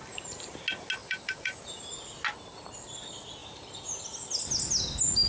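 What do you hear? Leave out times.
Small birds calling in rapid high trills, over wet stirring and scraping of a wooden spatula through chicken curry in a clay pot.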